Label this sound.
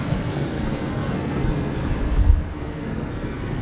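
background noise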